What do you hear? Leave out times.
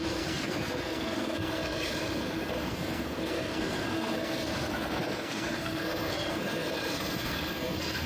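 Florida East Coast Railway intermodal freight cars rolling past: a steady loud rumble of steel wheels on rail with irregular clanks and a faint wheel squeal.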